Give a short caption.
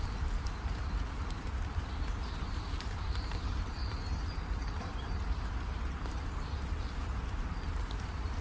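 Steady rain falling on a corrugated roof, with runoff pouring off the roof edge and splashing down.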